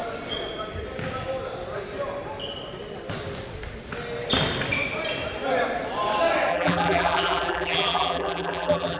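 A futsal ball is kicked and bounces on a hardwood gym floor, a thud every second or two, while sneakers squeak on the boards. Players call out between them, and everything echoes in the large hall.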